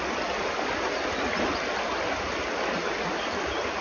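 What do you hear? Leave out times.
Shallow mountain river running over stones: a steady rushing of water.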